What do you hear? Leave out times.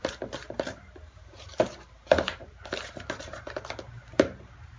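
A spoon stirring thick, sticky slime in a plastic bowl, knocking and scraping against the bowl in quick, irregular clicks, as borax activator is mixed in to firm the slime up.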